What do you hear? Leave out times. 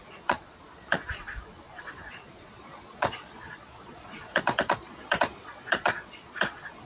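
Scattered sharp clicks from a computer mouse and keyboard being worked, some single and some in quick runs of three or four.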